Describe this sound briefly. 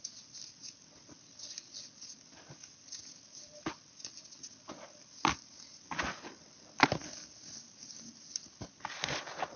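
Hands crumbling and crushing chunks of reformed gym chalk and stirring through loose chalk powder and crumbs: a continual run of small dry crackles.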